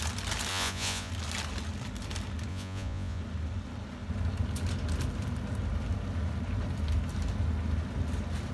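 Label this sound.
plastic bag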